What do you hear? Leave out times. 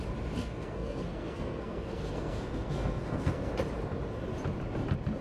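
New York City subway car running along an elevated track, heard from inside the car: a steady rumble of wheels on rails, broken by scattered clicks and clacks.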